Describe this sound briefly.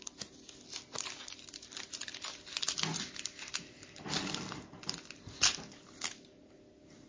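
Cadbury Chomp bar's plastic wrapper crinkling and tearing as it is pulled open and peeled down by hand, in a long run of sharp, irregular crackles.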